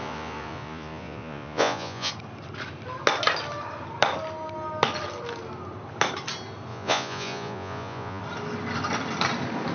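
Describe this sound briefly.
A hollow concrete block being smashed apart with hard blows from a hand tool.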